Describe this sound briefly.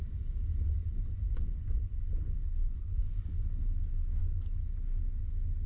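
Steady low vehicle rumble, with a couple of faint clicks.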